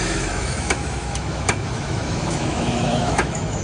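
Steady street noise with a low traffic rumble, broken by three sharp clicks.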